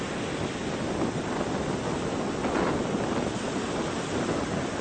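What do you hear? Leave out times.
Loud, steady rushing noise with no pitch, swelling and dipping slightly now and then.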